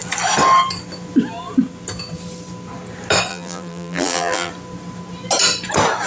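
A metal fork and spoon clinking and scraping against ceramic bowls and a metal pot during a meal, in irregular sharp clinks spread over several seconds.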